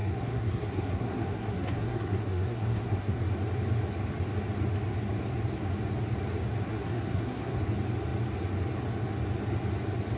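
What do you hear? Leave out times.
Pork chop slices frying in a pan on a gas hob, sizzling over a steady low hum, with a utensil stirring.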